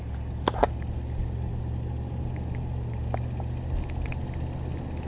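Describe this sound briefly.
A 1991 Cadillac Brougham's V8, heard from inside the cabin, as the car pulls away from a stop and accelerates to about 30 mph.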